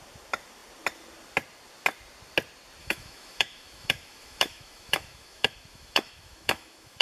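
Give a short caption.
Hatchet chopping a piece of wood held upright on a chopping block, roughing out a carving blank.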